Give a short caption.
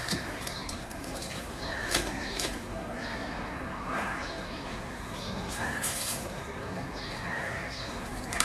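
Close-up eating sounds of a man eating luchi and vegetable curry by hand: wet chewing, lip smacks and the soft tearing of the fried bread, with clicks of fingers on a steel plate. A bird calls repeatedly in the background.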